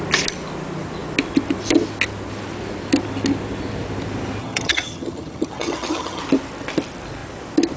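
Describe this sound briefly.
Irregular small metallic clicks and clinks of hand tools working on a Citroën 3CV brake master cylinder.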